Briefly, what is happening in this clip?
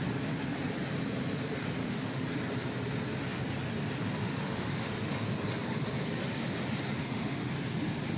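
Freight train of empty open coal wagons rolling past on the rails: a loud, steady noise of wheels running over the track.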